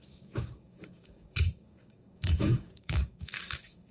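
Pink slime being squished, kneaded and stretched by hand on a tabletop, making irregular wet clicks and crackles in short spurts.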